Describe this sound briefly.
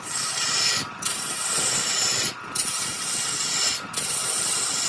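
Wood lathe running with a steady whine while a tool or abrasive rubs against the spinning wood.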